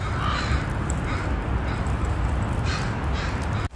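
Crows cawing a few times, faint, over a steady low rumble.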